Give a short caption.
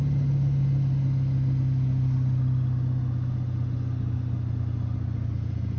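Dodge Challenger R/T's 5.7-litre Hemi V8 heard from inside the car with the window rolled down, rumbling steadily under way.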